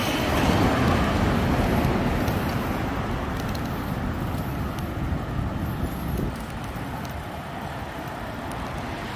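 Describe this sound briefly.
Busy boulevard traffic with motor vehicles passing.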